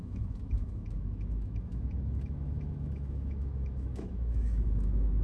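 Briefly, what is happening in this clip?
Steady low rumble of a car driving in traffic, heard from inside the cabin: engine and tyre noise on the road.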